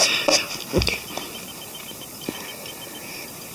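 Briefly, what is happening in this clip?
Rubber eraser rubbed quickly back and forth on paper.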